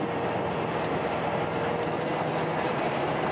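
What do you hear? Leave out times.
Scania L94UB bus's rear-mounted diesel engine running hard under way, a loud steady thrash heard from inside the passenger saloon, its low note shifting a couple of times with changes in load or gear through the ZF automatic gearbox.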